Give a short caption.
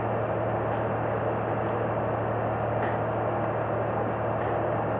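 Concrete pump's engine running steadily with a constant low hum while it pumps concrete.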